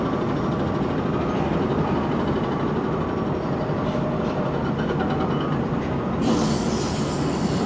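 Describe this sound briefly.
Komatsu PC228LC-8 excavator's diesel engine running steadily under digging load while the bucket works rock and soil in a footing trench.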